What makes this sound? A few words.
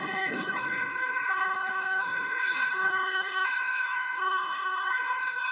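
siren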